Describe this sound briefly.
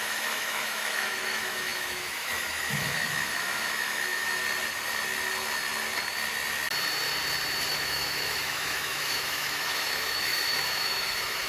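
Sawmill machinery running steadily.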